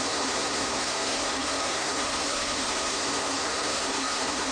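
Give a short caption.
The centre propeller of a Coanda-effect disk aircraft model, running steadily and blowing air down over the disk: a constant rush of air with a thin, steady high whine.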